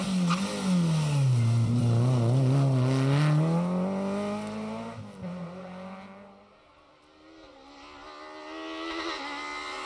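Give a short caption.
Three rally cars passing one after another: a Renault Clio R3, a Group N Renault Clio and a Citroën Saxo kit car, each engine swelling loud as it comes by under hard acceleration.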